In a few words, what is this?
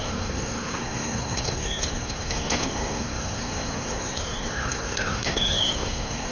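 rifle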